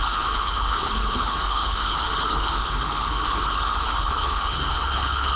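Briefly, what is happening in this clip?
Dental cleaning equipment running steadily during scaling: a continuous hiss with a faint high whine and a low rumble beneath.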